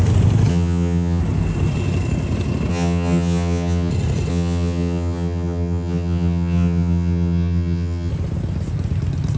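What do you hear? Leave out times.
Road traffic: cars moving and idling on a street, with steady low rumbling.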